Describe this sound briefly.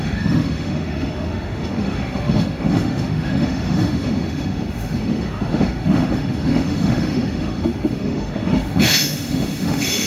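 LNER InterCity 225 train of Mark 4 coaches running along the platform with a steady rumble of wheels on rails.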